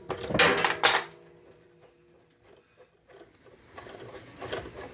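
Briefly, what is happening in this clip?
Flexible rods of a dryer vent cleaning brush kit being handled and unscrewed with pliers: irregular knocks, clatter and rubbing.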